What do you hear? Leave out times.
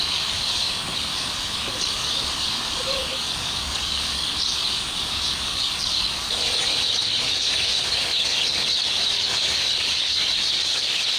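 Outdoor wildlife ambience.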